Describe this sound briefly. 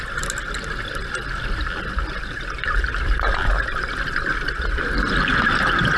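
Scuba diver breathing through a regulator, heard underwater.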